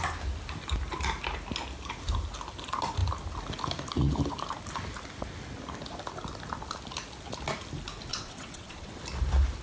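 A puppy chewing dog food, with scattered sharp clicks and soft low thumps.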